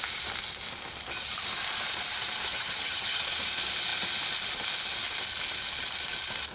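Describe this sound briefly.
Beef burger patty sizzling in a small nonstick frying pan over a canister gas stove, a steady high hiss.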